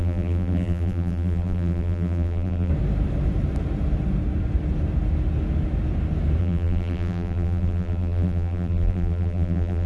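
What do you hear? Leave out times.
Car driving at highway speed: a steady low rumble of engine and tyres on the road.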